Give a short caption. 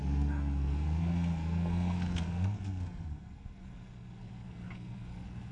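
Jeep Wrangler YJ engine running at a low idle and revving up in several surges as it crawls onto a crushed car.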